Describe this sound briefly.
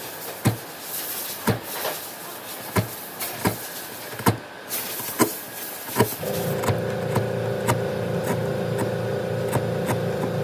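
Workshop sounds: scattered sharp knocks and taps on wood.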